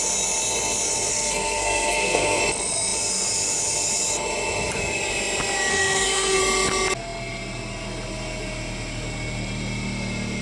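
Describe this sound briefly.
Ferm bench grinder running while a thin steel awl is sharpened against its stone wheel.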